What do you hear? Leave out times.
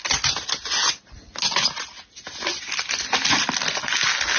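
Zipper of a soft fabric lock-pick case being pulled open in a series of short strokes with brief pauses, with some crinkling of plastic packaging.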